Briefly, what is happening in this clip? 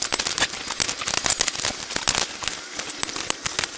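Thin hookup wire and hand tools being handled on a wooden workbench: faint, irregular light clicks and ticks, with a few sharper snips from side cutters.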